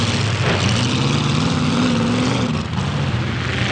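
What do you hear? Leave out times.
Several demolition derby cars' engines running and revving hard together, rising and falling in pitch, with occasional knocks and crunches as the cars ram each other.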